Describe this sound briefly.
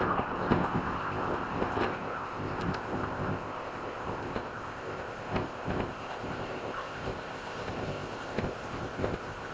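Steady wind rush over the microphone of a camera riding along on a road bike at race speed, with road and tyre noise and scattered small clicks and knocks.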